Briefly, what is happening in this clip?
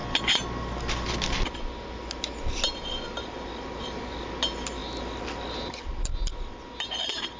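A metal utensil clinks and scrapes against a stainless steel pot while noodles are stirred, with the pot's metal lid clanking as it is lifted off and set back on. The sound comes as a string of irregular sharp clinks.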